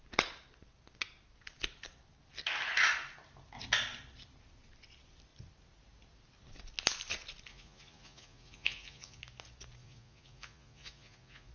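Glossy slime being handled: a sharp click as the plastic container is pulled open near the start, then sticky crackles, pops and squelches as the slime is peeled out, stretched and twisted, with the loudest snap about seven seconds in.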